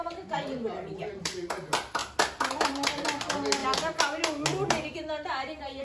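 Hands clapping: a quick run of sharp claps from about one and a half seconds in until about five seconds, over women talking.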